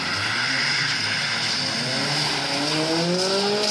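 Mitsubishi Lancer X engine revving hard while the car slides through a drift on snow, its pitch climbing steadily over the second half as the car comes close.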